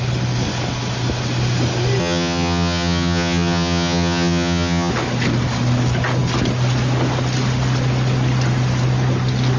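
Small boat's outboard motor running at a steady pitch while under way, with wind and water noise over it.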